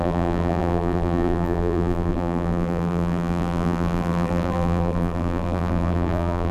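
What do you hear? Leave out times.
Steady low drone of a car ferry's engines and machinery with a constant hum, echoing around the enclosed vehicle deck.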